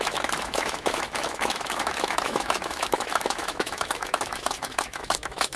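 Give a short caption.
A group of people applauding, many hands clapping irregularly at once.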